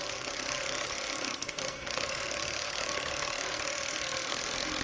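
Electric drill running steadily under load, boring straight down through a round metal tube of a scooter frame; it eases off briefly about two seconds in.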